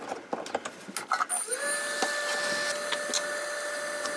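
A few handling clicks and knocks, then, about one and a half seconds in, a hot-air blower spins up with a short rising whine and runs steadily with a hiss of air, heating the back of a circuit board to melt the solder on a power MOSFET's legs.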